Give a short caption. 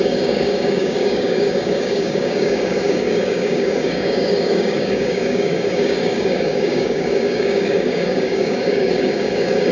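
Forge running loud and steady, a constant rushing noise with no change, while a steel knife blade heats toward hardening temperature ahead of its quench.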